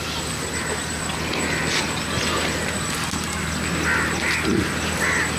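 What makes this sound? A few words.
bird calls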